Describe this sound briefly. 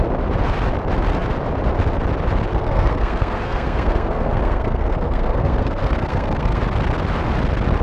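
Wind buffeting the microphone of a camera moving along at riding speed.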